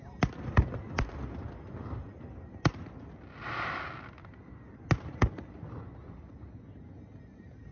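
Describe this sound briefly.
Aerial fireworks going off.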